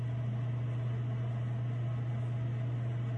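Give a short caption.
Steady low mechanical hum with a light hiss, as from a running ventilation fan.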